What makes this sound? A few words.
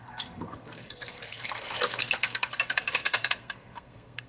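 water splashing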